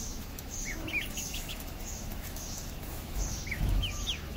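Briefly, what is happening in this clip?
Ducklings peeping.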